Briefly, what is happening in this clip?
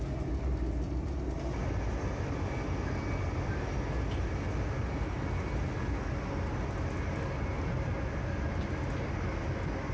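Class 180 Adelante diesel-hydraulic multiple unit running.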